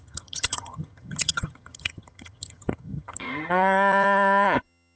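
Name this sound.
cow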